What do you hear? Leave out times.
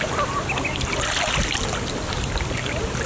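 A hen duck and her ducklings calling.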